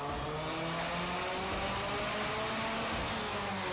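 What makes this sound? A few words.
car engine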